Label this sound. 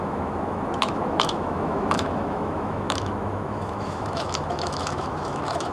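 ice cubes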